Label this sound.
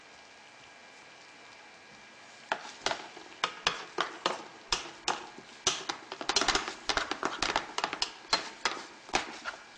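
frying pan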